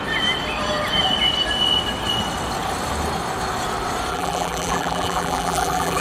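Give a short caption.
Bombardier CR4000 tram rounding a tight curve, its wheels squealing in steady high tones on the bend.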